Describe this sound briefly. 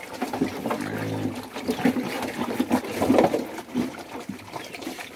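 A group of piglets feeding at a trough of wet feed: a steady run of chewing and slurping.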